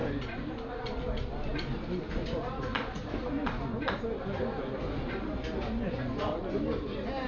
Souk Haddadine, Marrakesch, Marokko - metal workers, ambience
blacksmith at work in the Haddadine (metalworkers) souk. the location is guessed, it's almost impossible (and a nice experience) to find the exact position within this labyrinth of markets and narrow streets.
(Sony PCM D50, OKM2)